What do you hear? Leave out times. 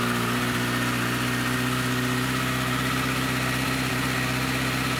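2009 Kawasaki ZX-6R's inline-four engine, fitted with an M4 aftermarket exhaust, idling steadily.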